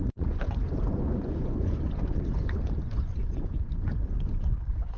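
Steady low rumble of wind buffeting the microphone on a small open boat. The sound drops out abruptly for an instant about a third of a second in.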